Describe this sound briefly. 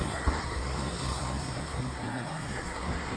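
Audi RS5 Sportback's twin-turbo V6 running at low speed as the car creeps forward, a steady low rumble, with people talking in the background.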